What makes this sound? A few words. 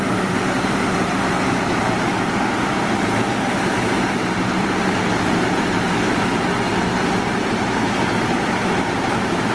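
truck engine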